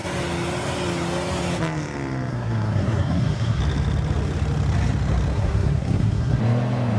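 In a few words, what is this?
car engine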